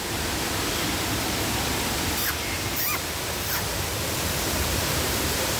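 Steady, even rushing hiss throughout, with a few short high chirps from birds in the aviary about two and a half to four seconds in.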